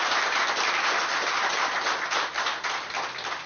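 A crowd applauding, many hands clapping together, slowly dying away near the end.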